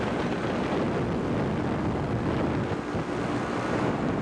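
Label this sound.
engine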